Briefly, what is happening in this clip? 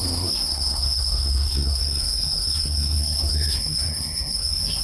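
Steady, high-pitched drone of insects chirring outdoors, with low rumbles underneath.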